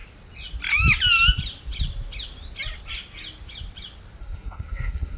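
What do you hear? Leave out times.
Many birds calling and chirping rapidly, short sharp notes and gliding calls overlapping.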